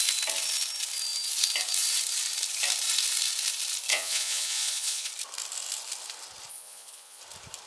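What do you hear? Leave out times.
Sausages sizzling on a hot flat-top griddle.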